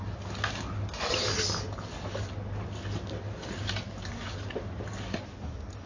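Hands rubbing spice-coated raw fish pieces in a stainless-steel bowl: soft wet squishing, with small clicks of fish and fingers against the metal and a louder scrape about a second in.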